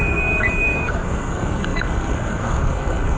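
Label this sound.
pinpointer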